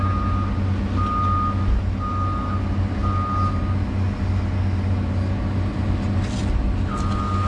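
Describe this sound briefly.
Excavator's diesel engine running steadily, heard from inside the cab.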